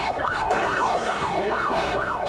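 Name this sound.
siren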